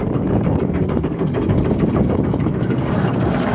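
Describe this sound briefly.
Electric anchor windlass hauling in chain to raise the anchor: the motor runs steadily while the chain links clank rapidly over the gypsy.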